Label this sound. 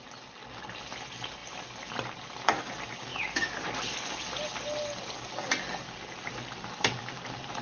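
frying food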